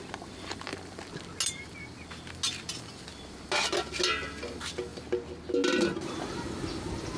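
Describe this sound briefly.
Metal ladle and tongs clinking against an aluminium cooking pot.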